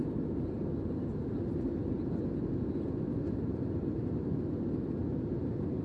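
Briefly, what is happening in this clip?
Airliner cabin noise in flight: the steady low rumble of the jet engines and airflow heard through the fuselage, unchanging throughout.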